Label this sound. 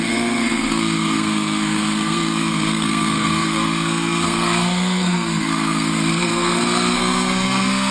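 motorcycle engine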